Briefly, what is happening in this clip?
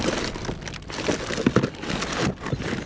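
Hands rummaging through a hard plastic tackle box, crinkling plastic lure packages and clicking items against the case in quick, irregular bursts.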